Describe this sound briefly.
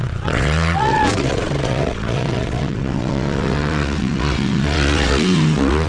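Several dirt bikes racing past one after another on a muddy track, their engines revving up and down through the gears as each goes by.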